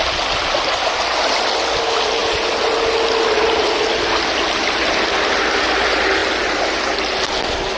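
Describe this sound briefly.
Small stream rippling over stones, a steady rushing flow.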